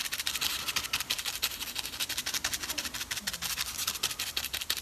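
Small paintbrush scrubbing and dabbing wet acrylic paint onto a painted styrofoam base: a faint, rapid run of scratchy bristle strokes, many a second, as the paint is feathered out.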